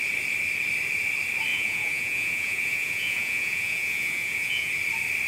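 Night insects trilling in one continuous high-pitched drone, with a short, slightly higher chirp repeating about every one and a half seconds.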